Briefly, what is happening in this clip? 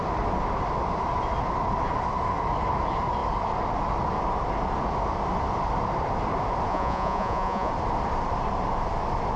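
Singapore MRT electric train running, heard from inside the carriage.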